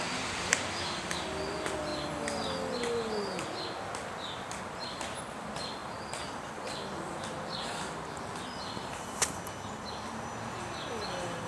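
Cats in a standoff yowling: faint, long, low moaning calls that waver up and down in pitch, one drawn out over about two seconds early on and another near the end. Small birds chirp throughout.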